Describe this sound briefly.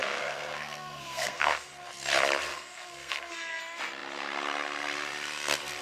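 SAB RAW 700 electric RC helicopter, with a brushless motor, flying 3D aerobatics.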